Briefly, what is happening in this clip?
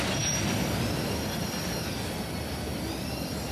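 Freight train of tank cars and covered hoppers rolling past: a steady low rumble of steel wheels on rail, broken by several loud clanks and a few short high wheel squeals.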